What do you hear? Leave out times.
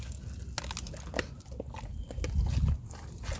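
Boxer-Labrador mix chewing on a dried duck-head treat: scattered crunching and crackling bites.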